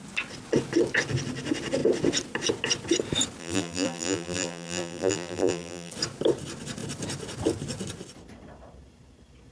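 A thin steel pick scratching and prying dirt and grit out of a crevice in an almond root ball, a quick irregular run of scrapes and sharp clicks that stops near the end.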